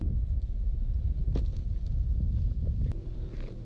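Wind buffeting the camera microphone: a loud, uneven low rumble that sets in suddenly, with a few sharp clicks over it.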